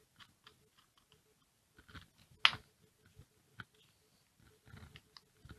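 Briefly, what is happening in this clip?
A hobby knife and a metal pick scrape and pry at a glued plastic servo cover under a decal on a foam tail fin. The result is faint scratching and small ticks.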